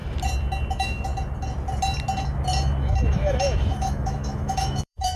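Bells on grazing Valais Blacknose sheep clinking irregularly over a low wind rumble on the microphone. One brief call, about three seconds in, is the loudest moment.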